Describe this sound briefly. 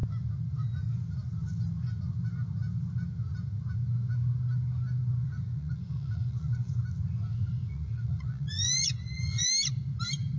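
Bald eagle calling at the nest.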